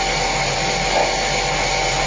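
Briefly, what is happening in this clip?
Electric sander running steadily on the bilge, a constant motor whine with a low hum beneath it.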